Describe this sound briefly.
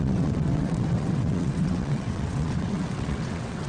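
Steady rain falling on a street and pavement.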